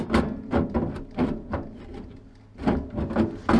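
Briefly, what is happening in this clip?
Galvanized steel vent cap of a direct-vent propane heater being twisted and pushed onto its vent pipe.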